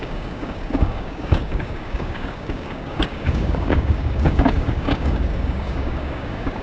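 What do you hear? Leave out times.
Mountain bike riding down a rocky trail: tyres rolling over rock and stones, the bike rattling, with frequent sharp knocks as the wheels strike rocks.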